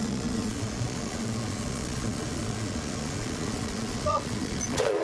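Steady rumbling roar of steam locomotive No. 207, heard from inside its cab, with no clear beat to it. A short voice cuts in near the end.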